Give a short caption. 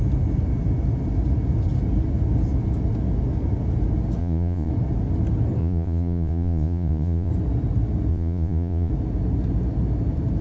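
Steady in-flight cabin noise of an Airbus A321 airliner.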